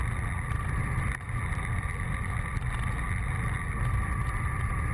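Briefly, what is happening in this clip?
Wind rushing over the microphone of a camera riding along with road cyclists at speed: a loud, steady low rumble, with a faint steady whine above it.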